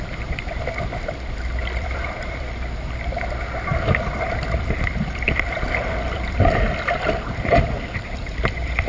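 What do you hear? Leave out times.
Muffled underwater ambience through a submerged camera housing.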